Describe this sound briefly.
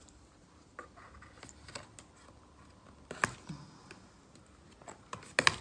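Light clicks and crackles of cardboard and clear plastic packaging being handled and pried open by hand.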